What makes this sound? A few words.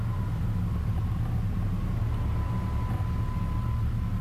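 boat engine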